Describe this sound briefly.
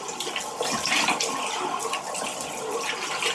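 Water running from a tap into a sink, with irregular splashing as a face is rinsed by hand.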